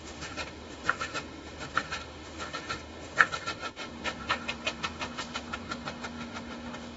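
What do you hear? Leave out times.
Chef's knife chopping aged kimchi on a wooden cutting board.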